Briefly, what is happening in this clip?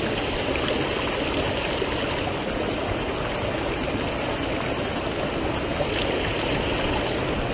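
A creek running steadily, a continuous rush of water.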